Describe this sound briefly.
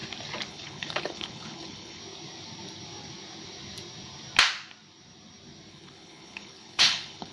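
Pieces of squirrel meat dropped by hand into a pot of hot water: a few light clicks and plops.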